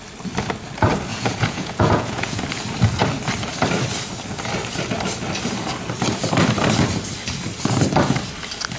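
Footsteps of a large crowd of people walking across a stage floor, many irregular overlapping steps and thuds, starting about half a second in.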